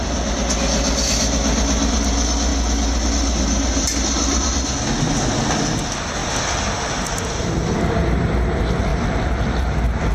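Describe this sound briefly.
Diesel freight train moving past: Norfolk Southern locomotives running and freight cars rolling on the rails.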